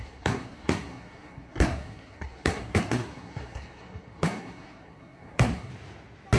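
Fireworks display: aerial shells bursting overhead in an uneven string of about a dozen sharp bangs, some coming in quick clusters of two or three.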